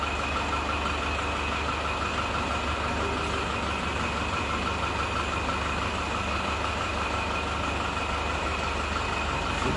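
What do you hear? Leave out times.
Tata 407 minibus's diesel engine idling steadily, with a steady high whine over the low engine note.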